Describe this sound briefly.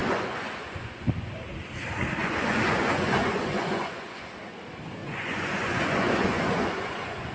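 Small sea waves breaking and washing up a beach.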